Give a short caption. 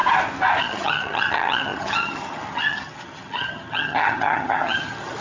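A dog barking over and over, short barks coming in quick runs with brief pauses between them.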